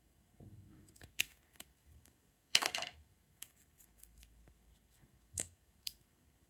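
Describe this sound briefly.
Plastic lip gloss tubes and caps being handled: a handful of separate sharp plastic clicks and taps.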